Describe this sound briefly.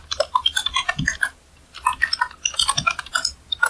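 Typing on a computer keyboard.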